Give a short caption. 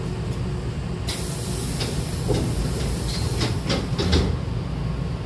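Hankyu commuter train's air-operated bi-parting sliding doors closing.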